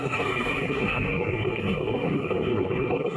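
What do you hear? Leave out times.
Underwater ambience in a swimming pool heard through an underwater camera: a dense, steady churning of water and bubble noise, with a faint constant high whine.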